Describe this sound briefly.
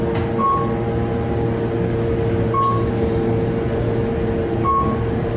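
Kone traction elevator car in travel: a steady hum of the moving car.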